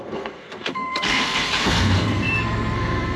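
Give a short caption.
1998 GMC Safari's 4.3-litre V6 started after sitting unused for a long time.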